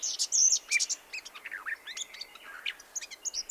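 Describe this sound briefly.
Brown thornbill singing: repeated bursts of rapid, high, twittering notes separated by short pauses, with a few longer, lower held notes and other birds calling in the background.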